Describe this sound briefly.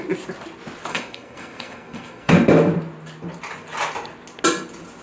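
Kitchen clatter: a few sharp knocks and clanks of metal utensils and pans.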